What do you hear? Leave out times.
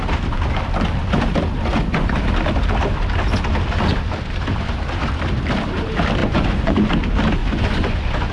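Wind buffeting the onboard camera's microphone in a steady heavy rumble, with water rushing and splashing along the sailing catamaran's hull in a crackling hiss.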